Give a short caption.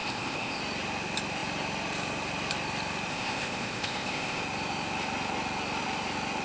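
Chicken wings sizzling on a grill grate over a wood campfire. It is a steady hiss with a hum underneath, and a few sharp pops from the fire.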